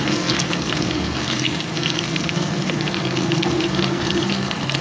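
Whole quail deep-frying in oil in an aluminium pot, a steady sizzle with many small crackles, under a steady low hum.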